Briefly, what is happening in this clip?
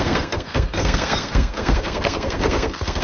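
Sustained rapid gunfire, shots packed closely together without a break.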